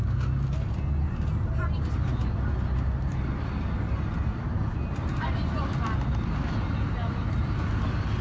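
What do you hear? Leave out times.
Steady low drone of a 2011 VDL Bova Futura coach's diesel engine with road and tyre noise, heard from inside the passenger cabin while under way.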